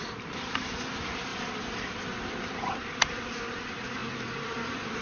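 A flying insect buzzing faintly and steadily, with one short sharp click about three seconds in.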